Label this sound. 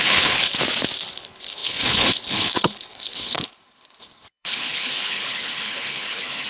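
water tap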